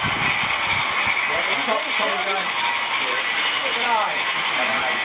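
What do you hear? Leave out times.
People talking in a room.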